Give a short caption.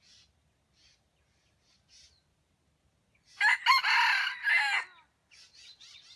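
Red junglefowl (wild chicken) rooster crowing.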